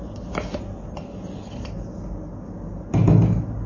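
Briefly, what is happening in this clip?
Metal water bottle clinking and tapping as it is handled and set down after pouring.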